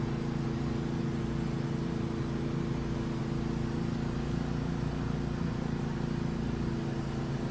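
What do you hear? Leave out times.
Cummins 4500 portable generator running steadily under heavy load, near its rated output, as a constant engine hum with a low rumble.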